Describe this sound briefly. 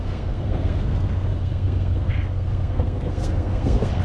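Car engine running with tyres rolling over a dirt track, heard from on the hood, with wind on the microphone.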